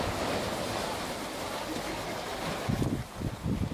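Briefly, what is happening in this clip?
Sea surf washing against a rocky shore.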